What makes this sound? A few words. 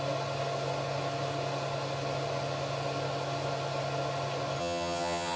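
spindle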